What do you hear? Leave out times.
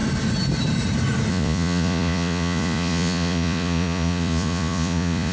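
Union Pacific double-stack intermodal freight cars rolling past: a steady rumble of steel wheels on the rail, with thin high wheel squeals and scattered clicks over the top.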